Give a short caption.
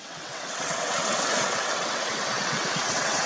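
Sea surf and wind picked up by a camera's microphone at the shore.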